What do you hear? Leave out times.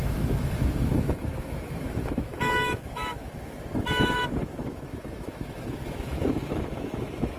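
Road and engine noise from a car moving in city traffic, heard from inside the cabin.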